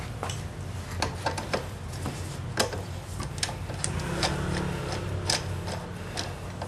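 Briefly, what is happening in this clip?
Small metallic clicks and clinks of a T-handle wrench turning the bolts of a scooter's front brake caliper cover, over a low steady hum.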